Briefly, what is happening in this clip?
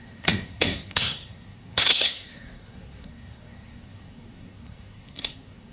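Sharp taps on the hard shell of a quandong seed, struck to crack the seed coat open. There are four quick taps.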